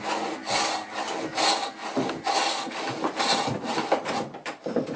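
Japanese pull saw cutting through a stack of glued fir planks, rasping in steady, even strokes as it saws off the stern of a laminated hull.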